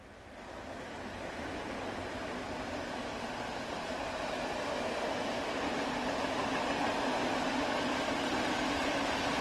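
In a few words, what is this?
freight train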